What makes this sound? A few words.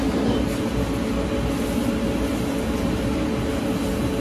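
pan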